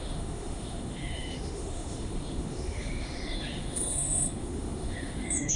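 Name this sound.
birds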